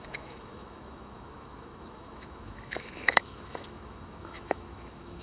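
Raw meat chunks being pushed onto a wooden stick skewer by hand: a few short, moist squelching clicks, the loudest cluster about two and a half seconds in.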